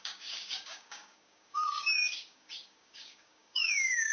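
African grey parrot vocalising: rasping, scratchy noises, then a short two-note whistle. Near the end comes a loud, long, clear whistle that glides down in pitch and then holds steady.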